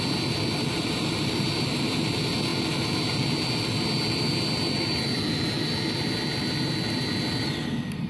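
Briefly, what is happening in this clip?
Webasto Thermo Top V diesel heater running with its flame lit: a steady burner and combustion-fan roar with a thin high fan whine.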